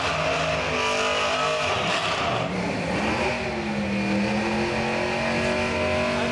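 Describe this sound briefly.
Pontiac Firebird Formula's V8 revved hard in a drag-strip burnout, spinning the rear tyres.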